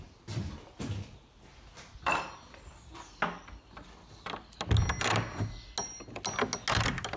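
A few soft wooden knocks, then a timber shed door shutting with a loud thunk about four and a half seconds in. A galvanised barrel bolt on the door is then slid and rattled, giving a run of sharp metallic clicks with a light ringing.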